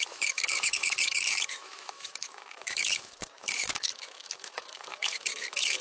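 A hand pad and cloth scrubbing and wiping blue layout dye off thin aluminium sheet: a rapid rubbing hiss in strokes, pausing briefly in the middle, with one sharp clack about three and a half seconds in.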